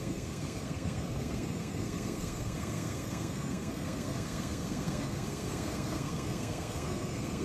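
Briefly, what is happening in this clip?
Ocean waves breaking on the coast in a steady rumbling wash of surf that swells and eases.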